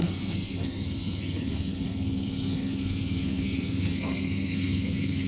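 Steady, continuous insect chorus with a single shrill high tone held throughout, over a low steady rumble.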